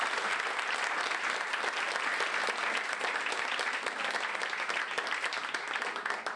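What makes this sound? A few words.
applause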